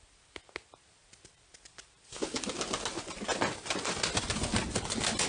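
Pigeon fluttering and flapping its wings at close range: a dense burst of rapid wing claps starting about two and a half seconds in and lasting about three seconds, after a few faint clicks.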